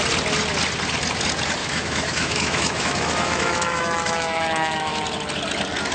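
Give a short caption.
B-25 Mitchell's twin Wright R-2600 radial engines running with a steady propeller drone as the bomber taxis.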